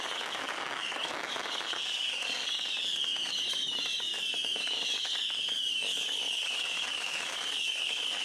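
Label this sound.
firework battery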